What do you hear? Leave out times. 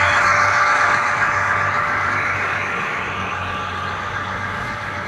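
Model diesel locomotive and its freight wagons running past on the layout's track: a steady mechanical running sound with a constant hum.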